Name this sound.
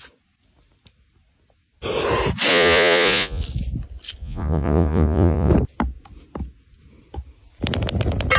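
match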